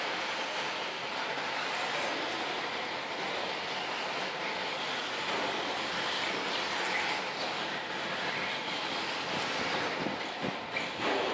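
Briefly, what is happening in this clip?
Electric 1/10 radio-controlled short course trucks running laps on a dirt track.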